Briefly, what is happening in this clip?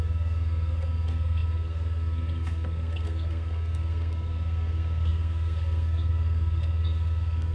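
Newly hatched chicks peeping in short high cheeps inside a Hovabator egg incubator, over the incubator's steady hum.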